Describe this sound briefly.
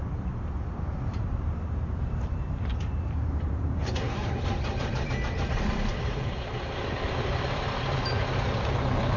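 Mack AMI 335 diesel engine of a roll-off truck running.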